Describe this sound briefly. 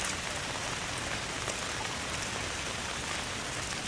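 Steady hiss and patter of falling water, with many small drop-like ticks scattered through it.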